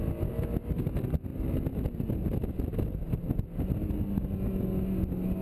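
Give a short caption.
Honda S2000's 2.0-litre four-cylinder engine heard from inside the cabin under hard track driving.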